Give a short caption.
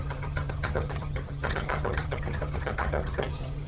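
Scattered clicks and taps of hard plastic parts being handled and fitted into a boiler's control-box housing.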